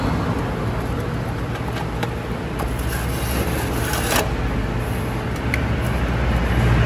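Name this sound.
traffic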